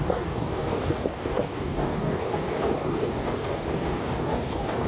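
Long metro escalator running: a steady low rumble with irregular clicks and clacks from the moving steps and machinery.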